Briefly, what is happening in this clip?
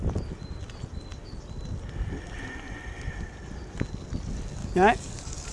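Bicycle rolling along a rough gravel track.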